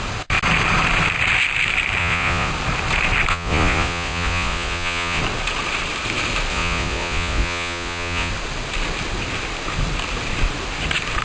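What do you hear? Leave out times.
Wind rumbling on a body-worn camera's microphone, with the steady scrape and crunch of snow as the wearer moves over it.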